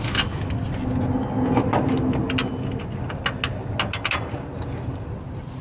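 Scattered metallic clicks and taps as a replacement Bosch alternator is handled and seated into its mounting bracket on a truck engine. The sharpest clicks come in a quick cluster about four seconds in.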